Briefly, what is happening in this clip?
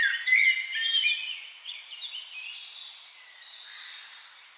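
Songbirds chirping and singing in short bursts of quick rising and falling notes, with brief pauses between phrases.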